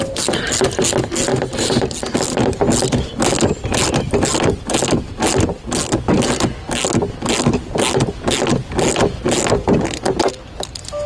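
Rapid, irregular metallic clicking and clattering of hand tools and hose-clip hardware being worked while fitting silicone boost hoses, about three or four clicks a second, dying away near the end.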